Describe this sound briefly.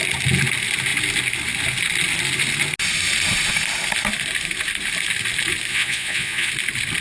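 Underwater sound picked up by a scuba diver's camera.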